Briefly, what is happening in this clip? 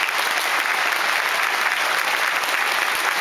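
Large theatre audience applauding: dense, steady clapping that holds at an even level throughout.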